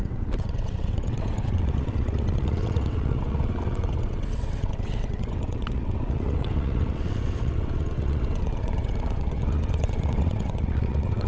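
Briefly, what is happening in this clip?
Suzuki V-Strom 1050XT motorcycle's V-twin engine running steadily while riding, with wind and road noise.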